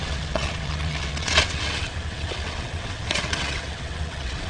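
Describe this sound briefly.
A large knife cuts through water spinach stems and leaves: a few separate swishing, rustling strokes.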